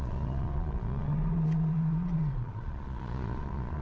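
Cabin noise of a Hyundai Tucson Plug-in Hybrid on the move: steady low road and drivetrain rumble. A low hum rises slightly about a second in and fades out about halfway through.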